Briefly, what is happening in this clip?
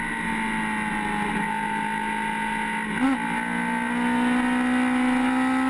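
Sport motorcycle engine running at steady high revs at highway speed. The pitch dips slightly a few times.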